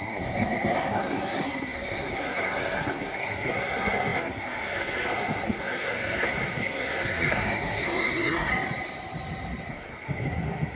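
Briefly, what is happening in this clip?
Stadler FLIRT electric multiple unit (ETR 170) passing close by, wheels rolling on the rails with steady high-pitched whining tones above the rumble.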